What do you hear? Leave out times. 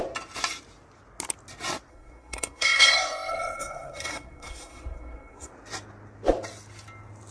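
Metal shovel digging and scraping dry, stony earth in irregular strokes.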